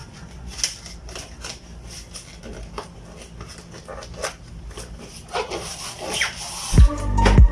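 Handling noise from a water dispenser's foam-insulated evaporator tank being pushed and seated into the cabinet: scattered clicks, knocks and rustling, with a short squeak of foam rubbing about six seconds in and a few heavier thumps near the end.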